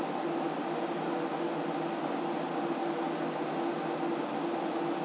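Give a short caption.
SGI Onyx2 computer's cooling fans running steadily: an even whir with a constant hum of several fixed tones.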